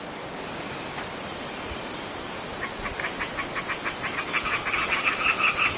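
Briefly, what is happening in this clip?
A frog croaking.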